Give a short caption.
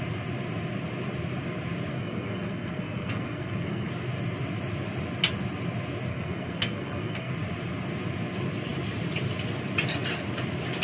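Steady hum of a kitchen extractor fan.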